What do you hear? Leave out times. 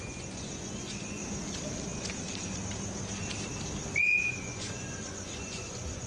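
Crickets chirping in a steady, high trill.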